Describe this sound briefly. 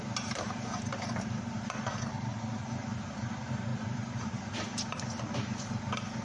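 A wooden spatula stirring chicken pieces in a sauce-coated pan, with scattered knocks and scrapes against the pan, over a steady low rumble.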